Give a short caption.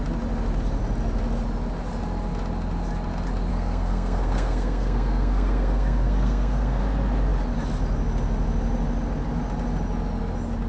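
City bus's diesel engine pulling and driving along, heard from inside the bus: a heavy low rumble with road and tyre noise.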